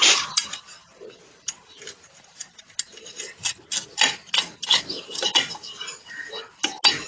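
Irregular light clicks and knocks, several in a row with short gaps, from handling small hard parts while working on an angle grinder; no motor is running.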